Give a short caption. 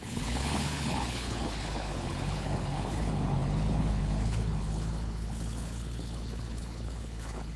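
UAZ Patriot SUV engine revving up and down as it ploughs through deep snow.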